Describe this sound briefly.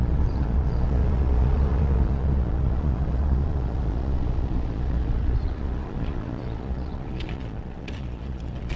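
Steady low rumble of street traffic and road noise.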